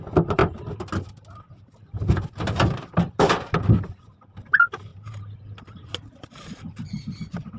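Sheet-metal back cover panel of a top-loading washing machine being pulled off: a run of clattering knocks and rattles, then one short, high squeak of metal rubbing, then faint handling noise.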